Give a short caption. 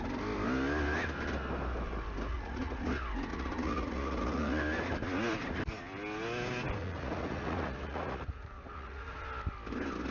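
Dirt bike engine revving as the bike is ridden, its pitch climbing repeatedly and dropping back as the rider works the throttle and gears.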